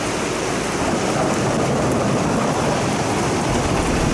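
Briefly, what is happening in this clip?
Thunderstorm downpour.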